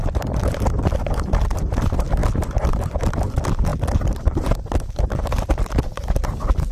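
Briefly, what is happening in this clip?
Rubbing and jostling noise picked up by a phone taped to a Rhodesian ridgeback's collar.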